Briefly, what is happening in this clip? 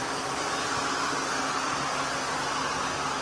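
ECOVACS DEEBOT N20 PRO PLUS robot vacuum running steadily at one of its suction power settings, its suction motor giving an even whir with a faint hum, run so that its noise level can be heard.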